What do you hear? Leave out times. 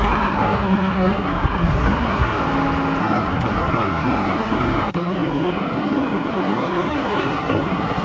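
Dresser wheel loader's diesel engine running as it drives.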